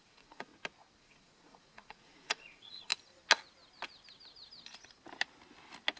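Thin plastic water bottle crackling and clicking in the hand while someone drinks from it, a scatter of sharp irregular clicks with the loudest a little under three and a half seconds in. A faint high trill of rapid notes sounds from about two and a half to four and a half seconds in.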